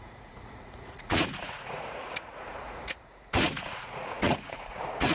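Gunfire at close range from a rifle shot beside the microphone and a pistol fired nearby: four loud, sharp shots spread over about four seconds, the first about a second in, with two fainter cracks between them.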